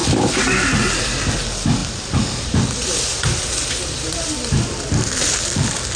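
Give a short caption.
Skewered chicken wings sizzling over a charcoal shichirin, with scattered taps and clicks as the skewers are handled on the grill rails.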